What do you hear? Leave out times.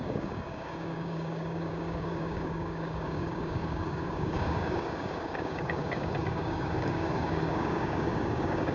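Large crawler bulldozer's diesel engine running steadily, a continuous low engine hum at an even pitch.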